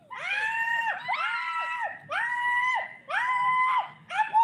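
High-pitched screaming, repeated over and over: long held cries of about a second each, roughly one a second, starting about a third of a second in.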